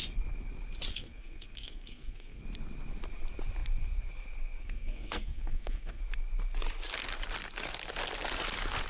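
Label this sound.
rustling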